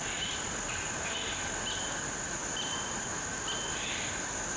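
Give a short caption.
Steady high drone of crickets or other insects in woodland, with short repeated chirps of a bird.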